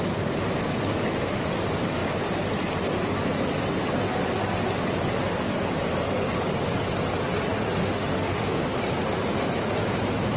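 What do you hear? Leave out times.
Water running steadily in a thin sheet over a flat stone water feature and spilling into its edge channel: an even, continuous hiss.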